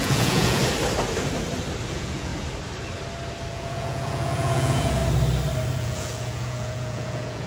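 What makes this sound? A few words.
steam whistle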